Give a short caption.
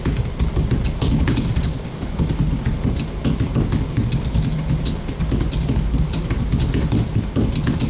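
Typing on a computer keyboard, a dense run of key clicks with brief pauses.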